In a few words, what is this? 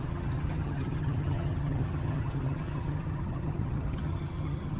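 ship engine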